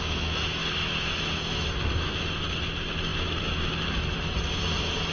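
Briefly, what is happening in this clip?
Motorcycle engine running steadily at highway cruising speed, with a constant rush of wind over the helmet-mounted microphone.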